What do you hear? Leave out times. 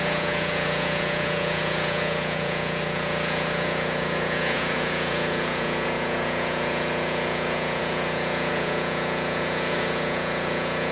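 Pressure washer running steadily: a constant motor hum under the hiss of the high-pressure water jet blasting leaves and grime off pavement.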